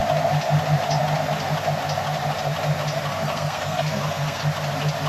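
Web-fed newspaper printing press running, its paper web feeding through the rollers: a steady machine hum with light ticking over it.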